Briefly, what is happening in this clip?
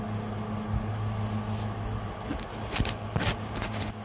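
Handling noise of a phone held close to the microphone: fingers scraping and rubbing on it.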